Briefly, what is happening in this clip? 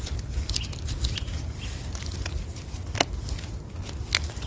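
Soft rustling and a few sharp clicks and snaps as a gloved hand pulls oyster mushrooms off a fallen log, over a low rumble.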